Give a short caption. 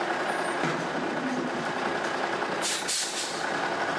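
1985 White front-loader garbage truck's diesel engine running as the truck pulls away and manoeuvres.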